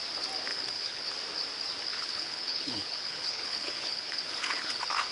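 Steady high-pitched drone of forest insects, with a few faint rustles of handling about four and a half seconds in.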